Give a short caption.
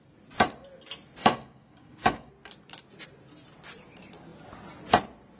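Nylon tactical belt clip for a knife sheath snapped shut again and again by hand.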